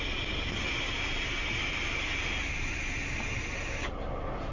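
Steady hiss of a vape being drawn on: air rushing through the atomizer as the coil fires on a long inhale. It cuts off about four seconds in and gives way to a fainter breathy exhale.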